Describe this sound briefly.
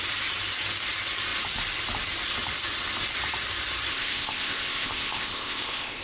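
Prawns and chopped garlic sizzling in hot oil in a small steel frying pan, stirred with a spatula, with a few sharp clicks from the spatula against the pan.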